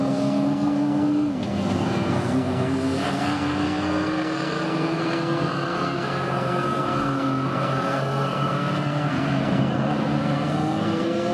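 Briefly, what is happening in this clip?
Several Legends race cars lapping together, their small four-cylinder Yamaha motorcycle engines revving up and down in overlapping pitches that keep rising and falling as the cars go round.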